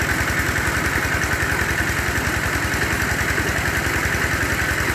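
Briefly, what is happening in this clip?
Engine-driven water pump running steadily and loud, pumping out a nearly drained pond, with an even fast pulse from the engine.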